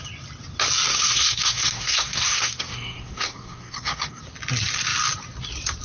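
Husks of sprouting coconuts being cut open with a machete and pulled apart by hand: scattered tearing and rasping of the fibrous husk with sharp little knocks, busiest from about half a second in and again near the end.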